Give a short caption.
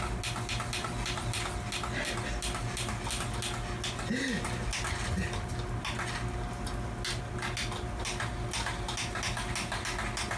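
Cats licking and lapping a lickable paste treat off a toy forklift: a dense, irregular patter of small wet clicks.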